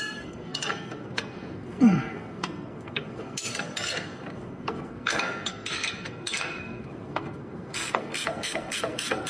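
Hand socket ratchet clicking as it is worked on the upper ball joint stud of the front suspension: scattered clicks, then a fast even run of ratchet clicks, about four to five a second, from about seven and a half seconds in. Two short low falling groans come near the start and about one and a half seconds in.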